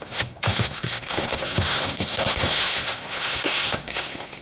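Cardboard shipping box and its foam and plastic packing being handled and pulled open: continuous rustling and crinkling with scattered clicks and knocks.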